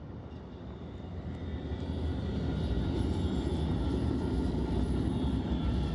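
Alstom Citadis tram passing close by: the rumble of its running gear on the rails grows louder from about one and a half seconds in, with a steady high-pitched whine from its electric drive over it.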